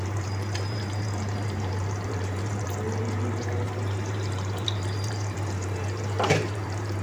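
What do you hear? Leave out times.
Egg korma gravy simmering in a pan, a steady bubbling hiss over a constant low hum.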